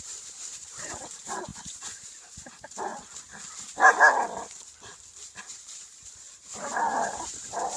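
A dog barking and growling in a string of short bursts, the loudest about halfway through, while it jumps up against a pine trunk, with light scratchy clicks of claws and teeth on the bark between the barks.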